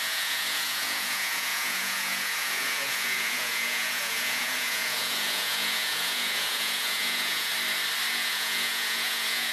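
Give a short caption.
A machine's motor running steadily with a constant hiss over it, its hum holding one pitch without letting up.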